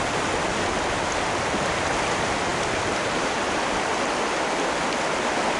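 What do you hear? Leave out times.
Mountain river rushing steadily over rocky riffles and rapids.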